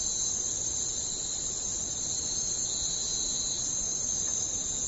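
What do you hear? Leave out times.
Steady high-pitched chorus of insects, crickets or cicadas.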